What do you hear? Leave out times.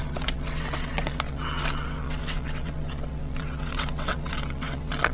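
Scissors snipping and thin card rustling and scraping as the edges of an embossed card panel are cut, in a series of short, irregular clicks. Under them runs a steady low hum.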